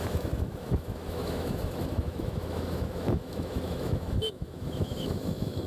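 Honda Vario 125 scooter's single-cylinder engine running steadily at cruising speed, with wind buffeting the action-camera microphone in irregular low gusts and thumps.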